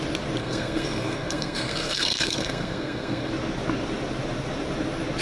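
Cooked river snails in gravy spooned onto a plate of rice: one short, wet clatter of shells about one and a half seconds in, with a few small clicks around it.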